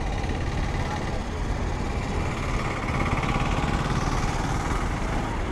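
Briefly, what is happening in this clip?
A Bajaj Pulsar NS200's single-cylinder engine running while riding through town traffic, with wind on the helmet microphone.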